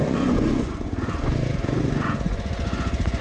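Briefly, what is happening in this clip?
Off-road motorcycle engine running steadily while riding, its pitch shifting a little now and then.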